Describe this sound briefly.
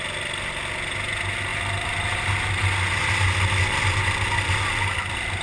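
Kart engine running on track, heard from an onboard camera, its revs rising and falling as the kart brakes and accelerates through the corners, with wind rushing over the microphone.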